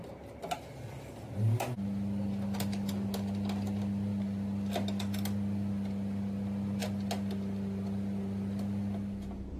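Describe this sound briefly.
Ratchet wrench with a 12 mm socket clicking as it turns a bonnet hinge bolt, in quick runs of clicks that thin out to single clicks.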